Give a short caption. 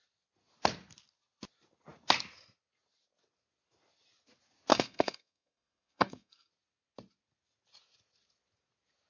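Axe splitting firewood on a chopping block.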